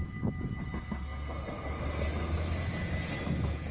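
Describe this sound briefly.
Arriva GTW diesel multiple unit passing over a level crossing at close range, a heavy rumble with several loud surges as its cars go by.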